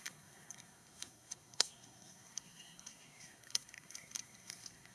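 Small plastic hot-sauce packet from a military ration being handled and torn open: scattered small crinkles and sharp clicks, the sharpest about two seconds in and another near four seconds.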